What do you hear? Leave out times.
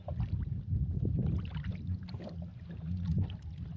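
Wind rumbling on the microphone over choppy sea water moving against the side of a small wooden boat.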